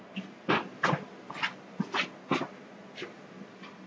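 Footsteps of a person walking about: about six short, faint, irregular steps.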